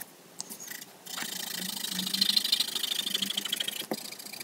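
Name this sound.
colored pencil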